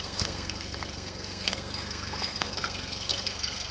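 An off-road vehicle's engine idling steadily, with scattered crackles and snaps of dry branches and grass being handled close by.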